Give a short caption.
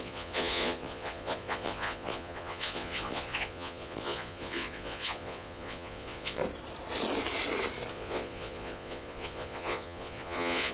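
Eating sounds: biting and chewing food in irregular bursts, with cutlery clinking against dishes now and then.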